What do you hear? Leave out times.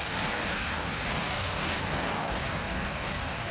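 Empty covered hopper cars of a freight train rolling past, their steel wheels running on the rails with a steady rumble and rattle.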